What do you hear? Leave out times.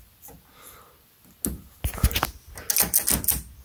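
Clicks, taps and light knocks of a doorknob's latch hardware being handled and worked on, in irregular clusters.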